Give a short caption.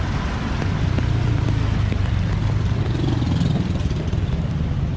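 Street traffic: a motor vehicle's engine running close by over a steady hiss.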